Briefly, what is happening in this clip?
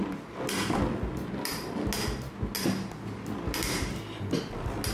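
Two Infinity Nado metal spinning tops battling in a plastic stadium.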